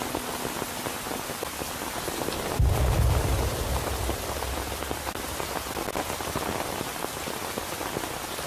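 Steady rain with many small drops pattering. About three seconds in comes a sudden deep rumble that fades away over a couple of seconds.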